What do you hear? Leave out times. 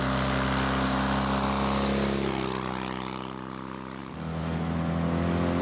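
Hill-climb race car engines revving hard, pitch rising through the gears and falling away as the cars pass, in several abruptly cut segments.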